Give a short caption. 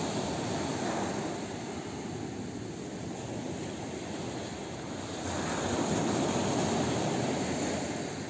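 Sea waves breaking and washing up a sand beach.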